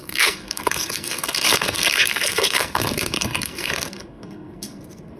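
Foil wrapper of a Pokémon card booster pack being torn open and crinkled by hand, with a sharp rip about half a second in; the crinkling stops about four seconds in.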